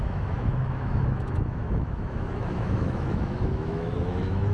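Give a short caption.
City street traffic heard from a moving bicycle: a steady low rumble of passing vehicles and road noise.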